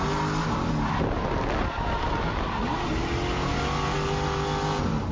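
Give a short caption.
LS V8 engine of a BMW E36 drift car revving hard, its pitch climbing and dropping over and over as the throttle is worked, with tires squealing through the slides.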